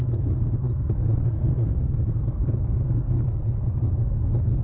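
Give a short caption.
Steady low rumble of outdoor background noise with a faint high-pitched whine, unchanging throughout; no clear bird call stands out.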